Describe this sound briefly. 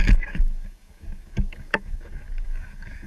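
Camera handling noise: rustling and scattered knocks over a low steady rumble.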